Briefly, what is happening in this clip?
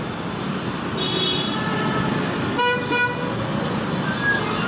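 Steady road traffic of passing cars and motorbikes.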